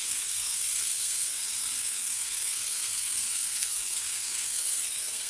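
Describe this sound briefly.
Chicken breast strips sizzling in hot oil in a cast-iron skillet, stirred with a silicone spatula.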